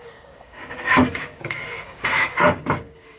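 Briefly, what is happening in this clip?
A wooden board lifted off its wooden frame, knocking and scraping wood on wood.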